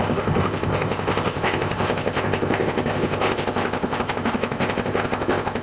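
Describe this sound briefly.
Steam train running along the line, the locomotive and wheels on the rails heard in several takes.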